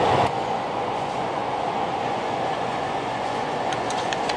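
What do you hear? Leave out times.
Steady loud outdoor rumble.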